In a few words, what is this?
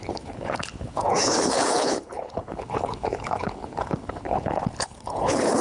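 eating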